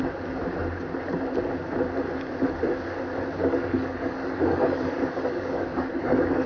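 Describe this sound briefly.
Water rushing and splashing along a Weta trimaran's hull and float as it sails fast through chop, with spray striking at irregular moments on top of a steady rush.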